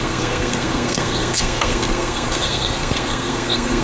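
Three sharp knocks of a basketball in quick succession about a second in, heard from a distance, followed by a few faint, short bird chirps.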